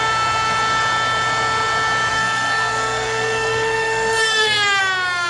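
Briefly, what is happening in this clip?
Table-mounted router spinning at full speed with a steady high whine.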